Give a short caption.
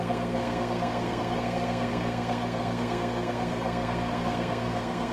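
A 2-metre amateur radio's speaker giving out a steady hum and hiss with no voice, as if a station is keyed up on the repeater without speaking.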